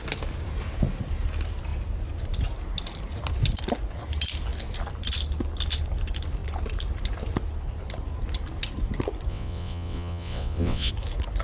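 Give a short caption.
Yellow Labrador retriever eating cake crumbs off brick paving: steady chewing and licking, heard as a rapid run of short mouth clicks and smacks.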